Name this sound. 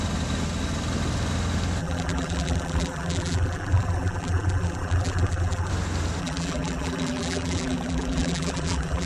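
vehicle engine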